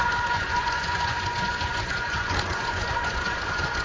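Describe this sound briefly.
Model container train running on a Märklin layout: the wagons roll over the track with a low rumble and light clicking, over a steady high-pitched motor whine.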